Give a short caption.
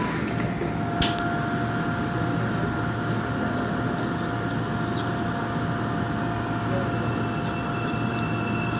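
Daegu Metro Line 2 subway train standing at a station platform, its onboard equipment humming steadily with a steady tone.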